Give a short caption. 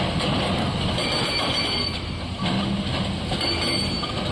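Heavy excavator diesel engines and hydraulics running hard while broken rock is loaded into a steel tipper truck body, with repeated clattering and clanking of stone on steel.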